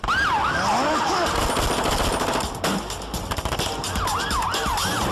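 Rapid automatic gunfire, with sirens sweeping up and down over it. The sweeps come quicker in the last couple of seconds.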